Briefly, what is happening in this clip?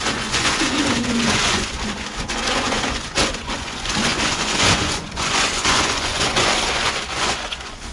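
Brown masking paper being peeled off and crumpled up by hand.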